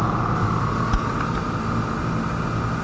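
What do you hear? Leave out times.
Engine and propeller drone of a Piper PA-46 single-engine aircraft in flight, heard inside the cockpit: a loud, steady hum.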